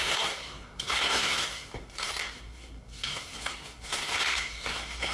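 Clear plastic packaging rustling and crinkling in several short bursts as the air rifle is handled and lifted out of its wrapping.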